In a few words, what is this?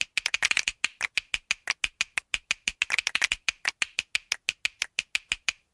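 clicks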